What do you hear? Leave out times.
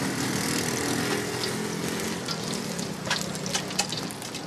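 Food deep-frying in a large steel pot of hot oil.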